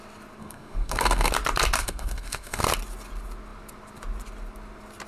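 A deck of oracle cards shuffled by hand: a rapid, dense run of card flicks starting about a second in and lasting about two seconds, then a couple of light taps.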